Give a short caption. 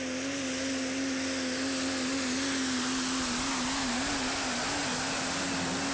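Super stock diesel pulling truck running at full load through a pull. The engine climbs slowly in pitch.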